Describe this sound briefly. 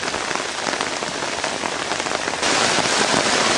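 Steady rain falling on wet ground.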